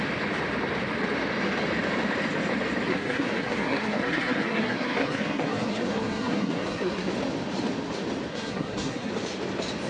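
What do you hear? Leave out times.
Norfolk Southern mixed freight train of gondolas, hoppers and tank cars rolling past, its steel wheels rumbling steadily and clicking over the rail joints.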